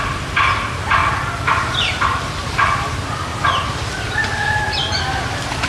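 An animal calling in a regular series of short, pitched calls, about two a second, that fade out about three and a half seconds in, followed by a few thinner, higher calls.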